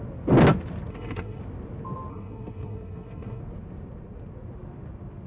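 A loud thud as a wave of snow thrown by a snowplow slams into the semi-truck's windshield and cab under half a second in, followed by a few smaller hits of snow and ice. The truck's steady road and engine noise runs underneath.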